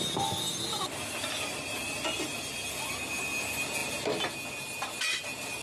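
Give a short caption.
Metalworking on steel: scattered sharp metal knocks and clinks over a steady noisy background.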